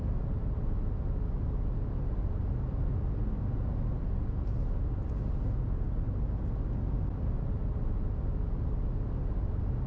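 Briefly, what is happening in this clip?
Mercedes Actros truck's diesel engine and road noise heard from inside the cab while driving: a steady, even rumble.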